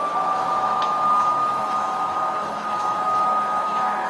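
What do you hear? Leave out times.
Emergency vehicle siren wailing.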